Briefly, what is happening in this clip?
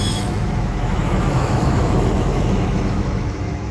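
Finnish diesel locomotives rumbling past at low speed.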